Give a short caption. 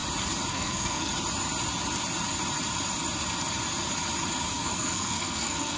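Steady low hiss and hum with a few faint steady tones and no distinct events: background noise.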